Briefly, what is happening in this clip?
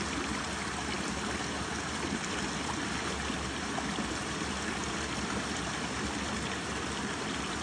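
Steady rushing of flowing stream water, even and unbroken.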